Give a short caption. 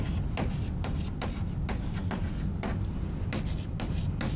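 Chalk writing on a blackboard: an irregular run of sharp chalk taps and short scrapes as letters are formed.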